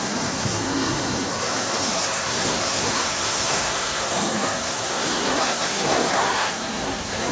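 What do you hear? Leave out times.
Hot-water pressure washer running steadily, its spray making an even rushing noise.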